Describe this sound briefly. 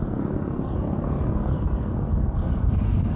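Wind rumbling on the microphone.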